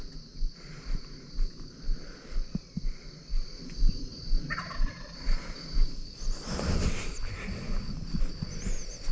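An Osceola wild turkey gobbler gobbles once about halfway through, over footsteps crunching through dry palmetto scrub about twice a second. A loud brushing rustle comes shortly after the gobble.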